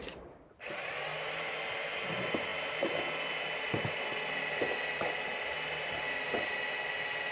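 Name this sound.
motor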